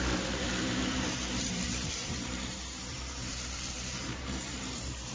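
Electric high-pressure plunger-pump car washer running steadily: the motor and pump hum under the hiss of the water jet spraying.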